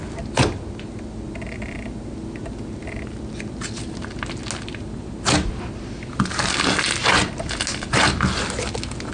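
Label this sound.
slime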